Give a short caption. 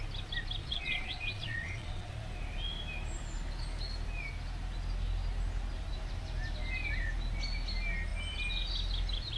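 Wild birds singing in woodland.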